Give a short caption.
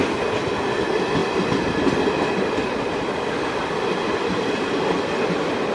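Indian Railways passenger train's coaches rolling past close by: a steady rumble of wheels on the rails with an occasional sharp click.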